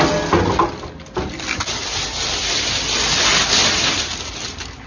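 Plastic wrapping sheet rustling and crinkling as it is handled and pulled off, with a few sharp handling knocks in the first second.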